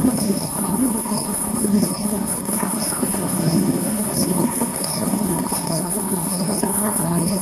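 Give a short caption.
Insects singing: a continuous high, shrill trill.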